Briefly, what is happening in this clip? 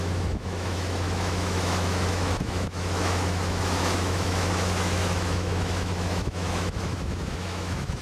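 Wind buffeting the microphone on the open deck of the ferry Azalea Maru under way, over the steady low drone of the ship's engines and the rush of sea water along the hull.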